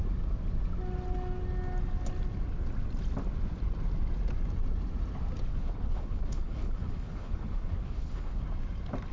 ferry jetty in Portland Harbour (UK) - ferry jetty in Portland Harbour